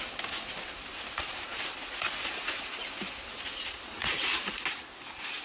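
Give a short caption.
Leaves and fern fronds rustling, with sharp snaps as fern stems are picked by hand.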